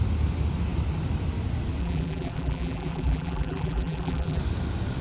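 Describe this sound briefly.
Steady road traffic: engines of trucks, cars and motorcycles passing on a busy road, a continuous low rumble.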